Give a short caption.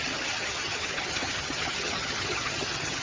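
Small rocky creek running over rocks and little cascades: a steady rush of flowing water.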